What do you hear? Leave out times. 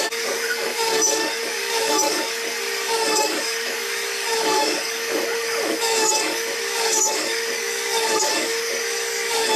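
Bosch router on a CNC machine running at high speed, its bit cutting through plywood.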